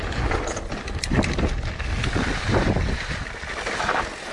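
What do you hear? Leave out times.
Mountain bike riding down a steep dirt trail: wind buffeting the action camera's microphone, with tyres rumbling over the ground and scattered knocks and rattles from the bike.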